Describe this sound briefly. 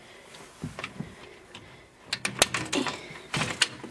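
Clicks and rattles of a storm door's handle and latch as the door is worked open.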